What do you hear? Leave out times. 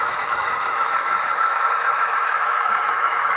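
Model diesel locomotive's sound decoder playing a six-cylinder Alco diesel engine sound through the model's small speaker, mixed with the rattle of model wagons on the track.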